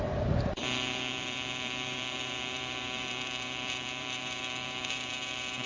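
AC TIG welding arc on aluminum, struck suddenly about half a second in and then buzzing steadily, as the arc is restarted at the end of a bead to remelt the crater.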